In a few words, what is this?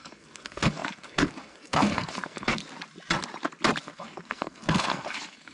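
ice chisel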